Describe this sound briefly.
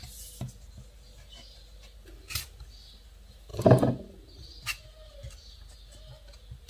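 Handling sounds of hands modelling fondant pieces on a plastic work mat: scattered taps and knocks.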